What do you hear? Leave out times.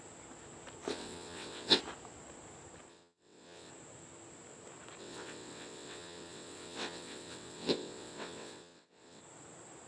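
Baseball pitches popping into a catcher's mitt.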